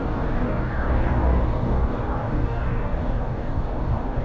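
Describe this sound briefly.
Steady low engine rumble that holds an even level throughout, with no distinct events.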